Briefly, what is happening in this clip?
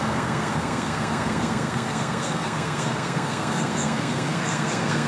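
Outdoor ambience: a steady rush of wind and background noise.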